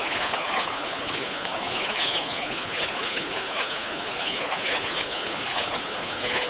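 Steady outdoor background noise, an even hiss, with a few faint scattered ticks and short chirps.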